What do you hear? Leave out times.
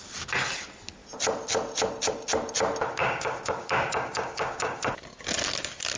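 Chef's knife chopping garlic on a wooden cutting board.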